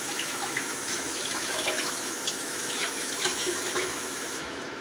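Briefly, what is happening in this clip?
Kitchen faucet running into a stainless steel sink as hands are washed with soap under the stream, with small splashes.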